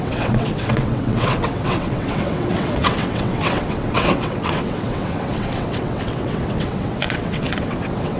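Silicone spatula pressing and scraping buttered cookie crumbs flat in a square stainless steel cake frame: faint crunchy scrapes with scattered light clicks, fewer in the second half.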